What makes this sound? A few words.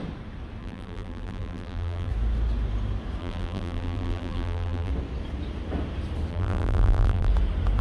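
birds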